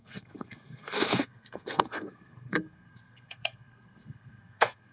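A long-haired cat rubbing against the camera and its microphone: scattered brief rustles of fur brushing the mic, with a few light knocks as it bumps the camera.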